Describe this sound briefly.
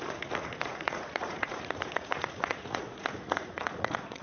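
Audience applause: a crowd clapping, with many sharp single claps standing out close by.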